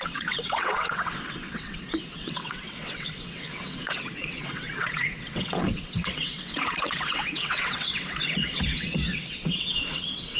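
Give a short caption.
Several songbirds singing, many short chirps and trills overlapping, with scattered knocks and splashes of a paddle against the canoe.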